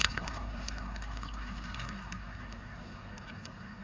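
Shallow stony river trickling with a steady low rush, and a few sharp splashes and clicks near the start as a small dog wades through the water over the stones.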